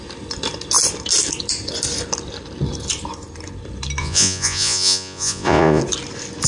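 Close-up eating sounds: crab meat chewed with wet lip smacks and sauce sucked off the fingers, with many small sharp clicks throughout and two louder knocks in the last couple of seconds.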